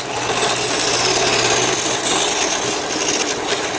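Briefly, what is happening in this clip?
Craftsman scroll saw running, its blade cutting through 3/4-inch cherry with a steady, fast buzz.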